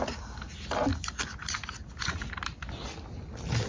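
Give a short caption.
Hands handling a plastic Sony Bluetooth shooting grip and unboxing items.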